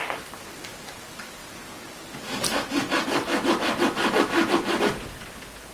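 Bristle paintbrush scrubbed on an oil canvas: one short stroke at the start, then from about halfway a rapid back-and-forth scrubbing, about six strokes a second, that stops about a second before the end.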